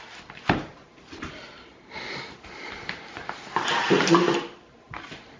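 Rustling of a thin white packaging sleeve and cardboard box packaging being handled and pushed aside on a wooden table. There is a single sharp knock about half a second in, and the rustling is loudest a little past the middle.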